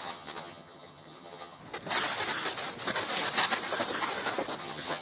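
Foil-wrapped fiberglass insulation sheet crinkling and rustling as it is handled and pressed against a door, growing louder and denser from about two seconds in.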